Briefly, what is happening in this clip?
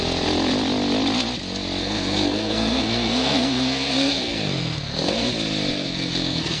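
Suzuki RM-Z450 single-cylinder four-stroke motocross engine at full race pace, heard from a helmet camera.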